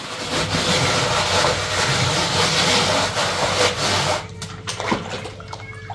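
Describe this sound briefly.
Sponge scrubbing a plastic bowl in a basin of soapy water, with water sloshing.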